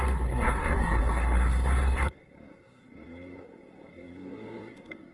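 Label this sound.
motorcycle engine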